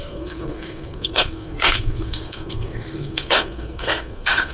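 Cashews and other dry fruits frying in hot ghee in a pot, giving scattered soft pops and crackles, with a louder click near the end.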